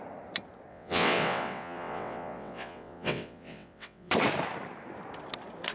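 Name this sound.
rifle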